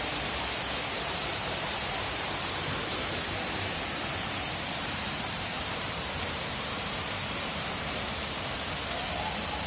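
Steady monsoon rain falling, an even hiss.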